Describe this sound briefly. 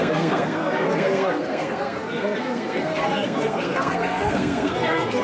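Crowd chatter: many people talking at once, their voices overlapping without a break.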